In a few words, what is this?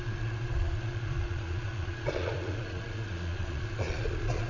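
drone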